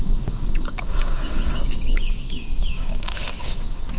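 A bird calling in a quick run of short, repeated whistled notes about one and a half seconds in, with a few sharp clicks of a metal spoon against a plastic food box.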